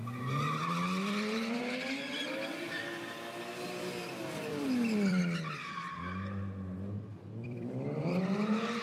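BMW E36's engine revving hard during donuts, its pitch climbing, holding and dropping as the spinning rear tyres screech. The revs fall back to a low idle about six seconds in, then climb again near the end.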